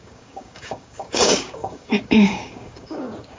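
Two short sneeze-like bursts of breath close to the microphone, a bit under a second apart, about halfway through.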